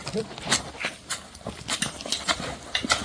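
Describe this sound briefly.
Long-handled hand hoe chopping and scraping into soil and weeds around a young plant.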